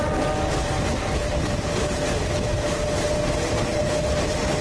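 DEMU passenger train running along the track, heard from on board: a steady, loud rolling rumble with a constant whine held at one pitch throughout.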